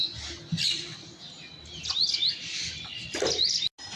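Small birds chirping in short, quick, high calls that slide downward, with a sharp knock about a second in and another near the end.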